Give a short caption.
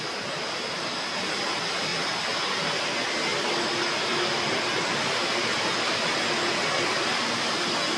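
Steady, even background hiss with a faint high-pitched steady tone running through it; no distinct event stands out.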